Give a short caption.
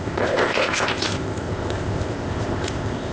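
Paper and cardboard packaging handled by hand: irregular rustling, sliding and light tapping as the paperwork sleeve is lifted out of the box tray, over a low steady hum.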